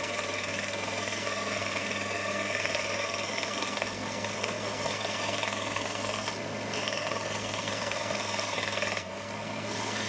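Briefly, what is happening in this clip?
A hand coping saw cuts through a clamped wooden knife-handle block with quick, even strokes.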